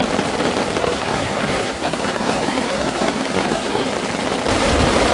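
Heavy rain pouring and pattering on a pitched silicone-coated tarp, blown sideways by wind. A low rumble joins about four and a half seconds in.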